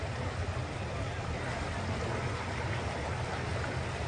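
Swollen, fast-flowing river in flood after heavy rain, its water rushing steadily with a deep low rumble.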